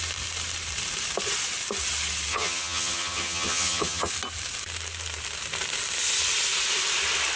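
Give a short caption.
Garlic and spice paste frying in hot oil in a non-stick wok, a steady sizzle.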